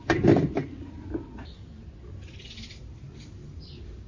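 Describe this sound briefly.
A few short knocks and handling clatters.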